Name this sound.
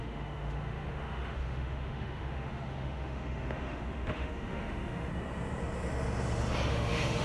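jet airliner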